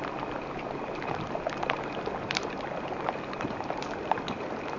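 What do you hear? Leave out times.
Water lapping and trickling, with many small scattered clicks and a faint steady hum underneath.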